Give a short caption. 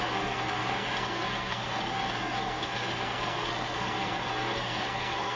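Benchtop drill press running steadily as a Forstner bit counterbores a carved wooden decoy head.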